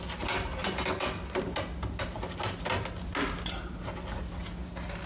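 Number plate being pushed and worked into its tight holder: a series of light, irregular clicks and taps, the sharpest a little before three and a half seconds in.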